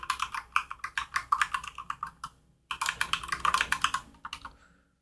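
Computer keyboard typing: a fast run of keystroke clicks, a brief pause just under two and a half seconds in, then another run that stops about four and a half seconds in.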